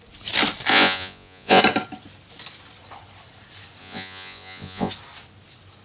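Plastic cling film pulled off its roll with loud ripping rustles in the first two seconds, a sharp tear about one and a half seconds in, then softer crinkling as it is stretched over a glass bowl of dough.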